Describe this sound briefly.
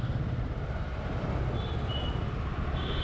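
A two-wheeler's engine and road rumble riding in dense city traffic.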